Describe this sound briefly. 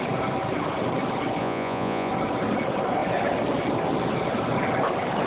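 Johnford ST-80CX CNC slant-bed lathe running, its spindle turning a large chuck.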